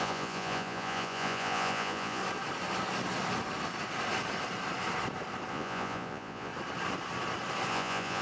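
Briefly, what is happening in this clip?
Driving noise of a pickup truck, heard from its cab: steady engine, tyre and wind noise while the truck rolls along.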